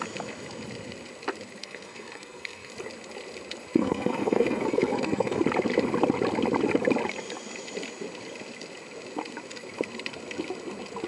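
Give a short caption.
Scuba regulator exhaust bubbles heard underwater.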